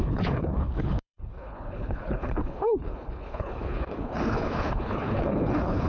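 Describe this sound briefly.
Shorebreak surf churning around a GoPro, with wind buffeting its microphone.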